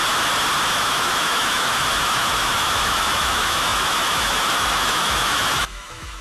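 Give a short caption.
Steady, loud hiss of a noise test signal played through two 6.5-inch car speakers that are high-passed at 100 Hz, so little bass comes through.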